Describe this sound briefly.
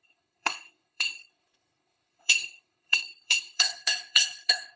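A metal spoon clinking and scraping against a ceramic plate and the rim of a pressure cooker pot as pounded cassava leaves are scraped in and stirred.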